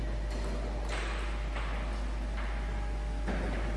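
A table tennis ball clicking off paddles and the table in a slow, uneven rally, about five light hits, over a steady low hum.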